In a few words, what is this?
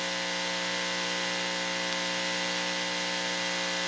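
electrical hum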